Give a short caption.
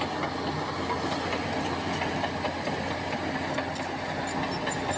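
Crawler bulldozer's diesel engine running steadily, with its steel tracks clattering and squealing.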